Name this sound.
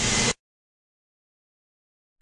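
room noise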